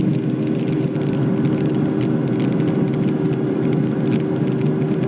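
Steady cabin noise of an airliner in flight: a constant rush of engine and airflow with a low, even hum.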